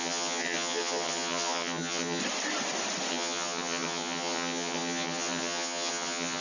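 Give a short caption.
Heavy rain pouring steadily onto a flooded paved yard, splashing into standing puddles.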